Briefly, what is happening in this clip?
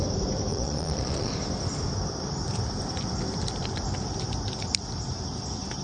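Steady chorus of insects, an even high-pitched drone, over a low steady rumble.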